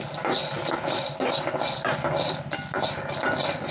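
A metal ladle stirring and scraping dry beans and split dal around a dry aluminium kadai. The grains rattle against the pan, with irregular sharp clicks where the ladle knocks the metal.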